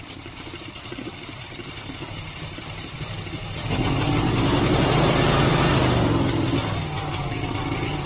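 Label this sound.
mower engine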